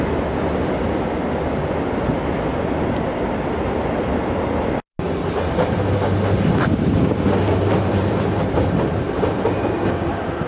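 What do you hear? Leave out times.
Electric train running along an elevated railway viaduct: a steady rumble of wheels on rail, with a few light clicks.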